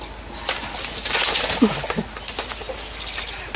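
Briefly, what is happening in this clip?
Hornbills flapping and pecking at their own reflection in a mirror.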